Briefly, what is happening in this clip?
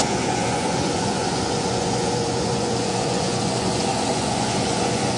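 Johnston truck-mounted road sweeper at work, its engine and suction running steadily with a whine held on one pitch as the gutter brush spins on the road surface.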